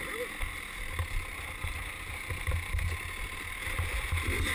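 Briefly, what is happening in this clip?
Dirt bike's single-cylinder engine revving up and down as it is ridden over rough ground, with knocks and rattles from the bike.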